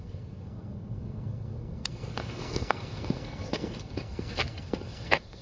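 Homemade duct-taped smoke grenade burning after ignition: a steady rushing hiss that builds in level, with scattered sharp crackles and pops.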